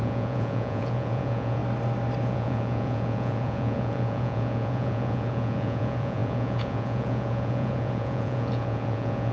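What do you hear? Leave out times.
Window-type air conditioner running with a steady hum.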